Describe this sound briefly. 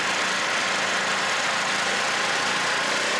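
Homemade snowmobile's Lifan 20 hp engine running steadily under throttle as the machine drives through deep snow, heard from the driver's seat. The engine note shifts slightly up and down now and then.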